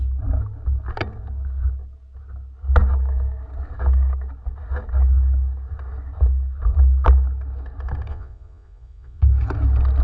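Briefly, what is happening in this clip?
Mountain bike descending a dirt singletrack at speed: wind buffets the camera microphone with a heavy rumble, over a rough rush of tyre noise on the dirt that swells and eases, broken by sharp knocks and rattles from the bike over bumps.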